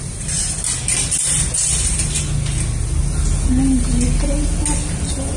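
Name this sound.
clothes hangers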